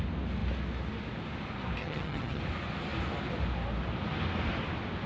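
Steady low rumble and even hiss of traffic on wet city streets.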